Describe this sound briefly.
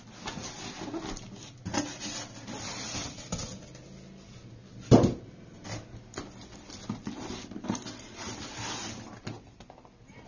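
Corrugated cardboard packaging being handled: irregular scraping, rustling and tapping as box flaps are opened and cardboard inserts are pulled out.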